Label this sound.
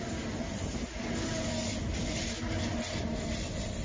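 freight train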